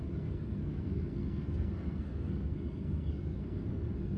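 Steady low rumble inside a Boeing 737-800's passenger cabin: engine and air-conditioning noise heard from a forward window seat, even and unchanging.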